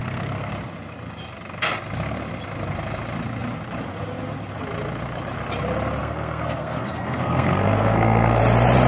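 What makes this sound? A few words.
diesel engine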